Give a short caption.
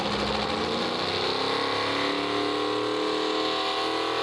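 Modified 4x4 pulling truck's engine under full load.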